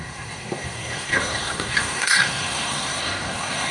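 Wild mushrooms in a little added water simmering faintly in a pan over a wood fire, with a few light clicks and one sharper metal clink about two seconds in.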